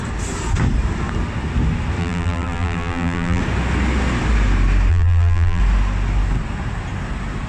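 Hong Kong electric double-decker tram running along its tracks, heard from the upper deck: a steady rumble and rattle, with a sharp knock about half a second in. The low rumble swells louder midway, then eases off near the end as the tram draws up.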